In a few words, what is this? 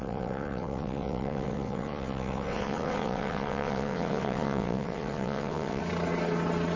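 helicopter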